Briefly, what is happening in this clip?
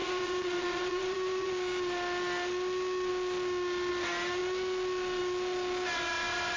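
Table-mounted router starting up and spinning at a steady high whine while its half-inch plunge bit cuts a pocket into a wooden speargun stock in a few shallow plunges.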